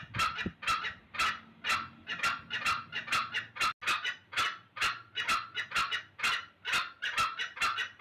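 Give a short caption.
Green junglefowl cackling (ngekek).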